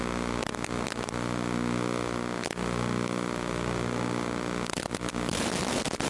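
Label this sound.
drone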